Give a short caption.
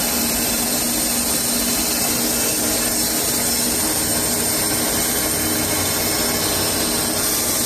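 Wood-Mizer LX250 bandsaw sawmill running, its blade sawing through a large horse chestnut log with a steady hum and hiss.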